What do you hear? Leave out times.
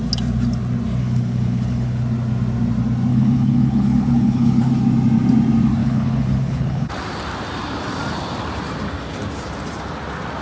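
A car engine idling close by.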